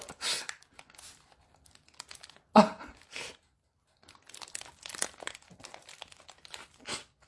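Paper burger wrapper crinkling and rustling in the hands as a tall homemade burger is raised and bitten into, with crunches of lettuce. A louder burst comes about three seconds in.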